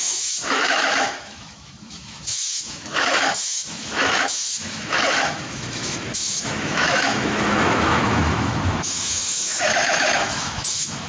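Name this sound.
paint sprayer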